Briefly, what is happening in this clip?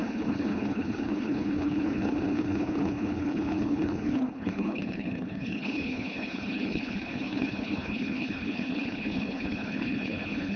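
Metal lathe running and turning a metal workpiece, a steady mechanical hum with a whine from the machine.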